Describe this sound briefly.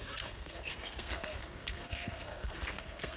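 Footsteps on a stone path, irregular faint knocks and scuffs, over a steady high-pitched buzz of insects.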